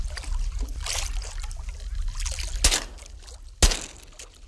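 Wind and choppy water on open water, then two sharp shotgun shots about a second apart, the second one louder, as birds are fired on over the decoys.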